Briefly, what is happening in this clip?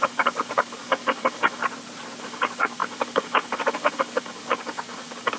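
Colored pencil making quick, short fur strokes on paper.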